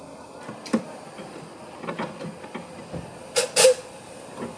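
Narrow-gauge steam locomotives moving slowly along the track, with irregular clanks and knocks and two loud sharp bursts close together a little over halfway through.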